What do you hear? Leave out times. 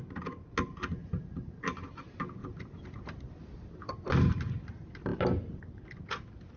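Scattered small clicks and taps of a screwdriver and wires against a steel electrical box while an EMT connector's screw is tightened down.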